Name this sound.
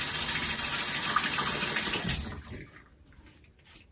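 water tap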